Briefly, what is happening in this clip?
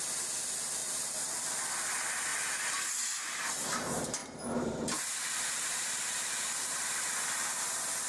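Fiber laser tube cutter cutting a rectangular steel tube: a loud, steady hiss of assist gas from the cutting head.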